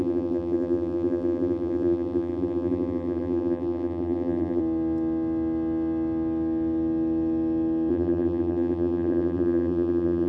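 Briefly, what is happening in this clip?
Boeing 737-800's CFM56-7B turbofan engines heard inside the cabin: a steady drone of several held tones, the strongest a low hum, over a low rumble.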